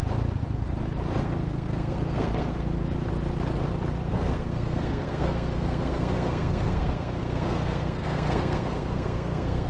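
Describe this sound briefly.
Steady low rumble of wind buffeting the microphone and road noise from a vehicle riding along a rough concrete farm path.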